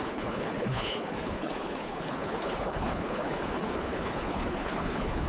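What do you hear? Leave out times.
River current rushing steadily over a rocky riffle, with wind buffeting the microphone in low, uneven rumbles.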